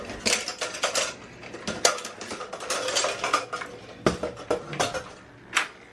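Small red metal hurricane lanterns, with glass globes, clinking and rattling against each other and their wire handles as they are picked up and carried. The knocks come in a continual clatter, with a few louder clanks about two seconds in, past four seconds and near the end.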